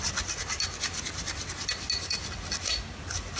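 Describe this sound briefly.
Quick, scratchy scrubbing and rubbing on the parts of a Beretta 92FS pistol as the grime is cleaned off.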